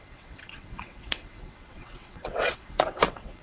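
A few clicks and clatters of small plastic items being handled, most of them in the second half: a liquid lipstick tube being picked up from among others.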